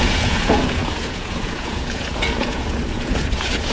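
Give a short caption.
Mountain bike riding over a leaf-covered dirt trail: a steady rolling noise from the tyres and drivetrain, with scattered knocks and rattles over bumps.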